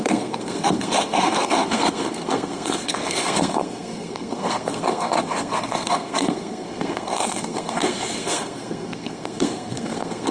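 Packing tape on a cardboard box being cut and scraped open: irregular scratching and scraping against the cardboard, with a few sharp clicks along the way.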